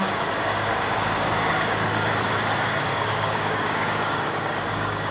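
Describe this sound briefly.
Heavy diesel truck engines running at low speed past the listener, a steady low engine note.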